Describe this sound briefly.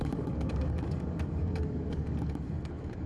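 Caterpillar C13 diesel of an MCI D4500CL coach, heard from on board: the engine runs steadily.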